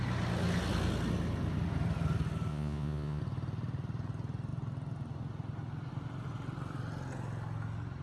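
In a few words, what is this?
vehicle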